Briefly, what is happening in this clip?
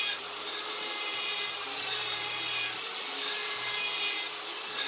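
Handheld electric die grinder running with a steady whine while its small burr bit grinds feather grooves into wood.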